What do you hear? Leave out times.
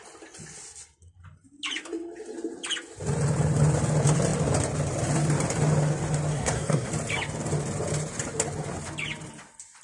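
Budgerigars giving short, sharp chirps.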